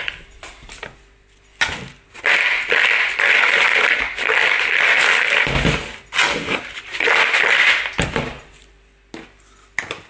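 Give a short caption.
Raw cut potato fries being stirred and tossed with a slotted spoon in a plastic bowl: a dense rustling scrape of the wet potato sticks against each other and the bowl.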